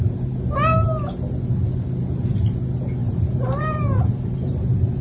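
Long-haired ginger cat meowing twice, each meow short and rising then falling in pitch, over a steady low hum.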